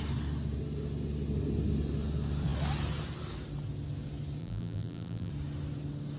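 Istobal M'Start rollover car wash running over a foam-covered car, heard from inside the cabin: a steady low machine hum under the swish of its rotating brushes and water on the glass, with a louder swish about two and a half seconds in.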